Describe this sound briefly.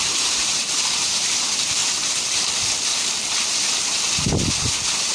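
Small waterfall splashing down a stacked stone wall into a shallow pool.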